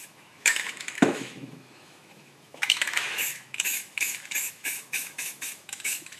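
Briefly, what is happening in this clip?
Aerosol spray paint cans being shaken.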